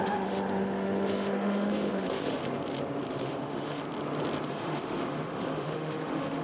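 A 2005 Honda Jazz's 1.3-litre four-cylinder engine pulling hard on track, with steady road and wind noise and light rattles. The engine note climbs a little, then drops about two seconds in and carries on at the lower pitch.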